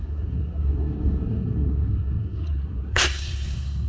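A compression tester's pressure-release valve hisses sharply for just under a second, about three seconds in, bleeding off the held reading of about 170 psi on the last cylinder. A steady low hum runs underneath.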